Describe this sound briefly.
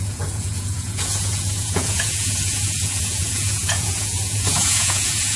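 Raw chicken pieces sizzling in a little hot mustard oil in a wok.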